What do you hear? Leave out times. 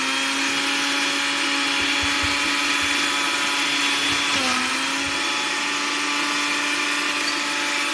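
Countertop blender running, crushing ice with pop and ice cream for a smoothie.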